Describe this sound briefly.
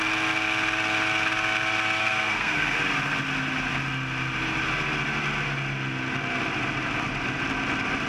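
Mercury 225 Pro Max V6 two-stroke outboard running hard on a speed boat, with water and wind rush.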